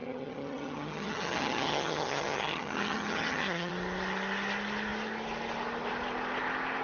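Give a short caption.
Porsche 997 Turbo's twin-turbocharged flat-six on its stock exhaust accelerating hard, the engine note climbing and dropping back with each of several upshifts.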